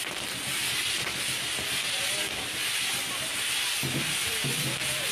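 Pyrotechnic castillo tower's spinning fire wheels burning, a loud rushing hiss of spraying sparks that swells and fades in waves.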